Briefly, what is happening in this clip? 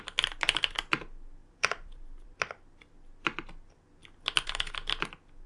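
Typing on a Geonworks Frog TKL custom mechanical keyboard with an aluminium plate, tape-modded PCB and lubed Cherry MX Black linear switches (Kailh Pro Burgundy stems, 66 g springs): rapid runs of keystrokes in bursts, with short pauses a few times.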